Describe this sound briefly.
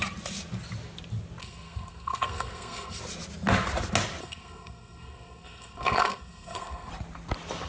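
Kitchen counter handling sounds while a bottle is tipped over a coffee mug.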